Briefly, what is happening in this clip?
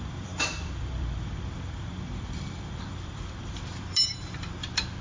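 Metal hand tools clinking and tapping against a brake caliper and its bolts.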